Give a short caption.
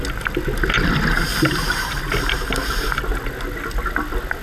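Scuba diver breathing through a regulator underwater.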